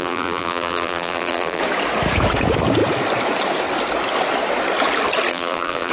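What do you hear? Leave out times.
Shallow creek water rushing steadily over rocks close to the microphone.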